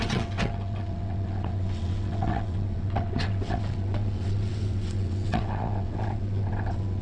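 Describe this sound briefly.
Cat 303 CR mini excavator's diesel engine running steadily.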